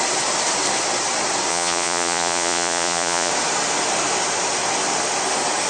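SKR500 diesel railcar running along the line, heard from on board as a steady, even rushing noise with no distinct beats.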